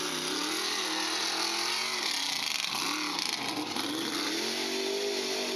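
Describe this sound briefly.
Engine of a lifted mud-bog truck revving up and down repeatedly, mixed with people talking.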